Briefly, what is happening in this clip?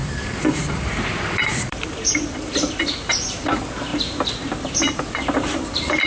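Wooden rolling pin knocking and rolling against the tabletop as dumpling dough is rolled thin.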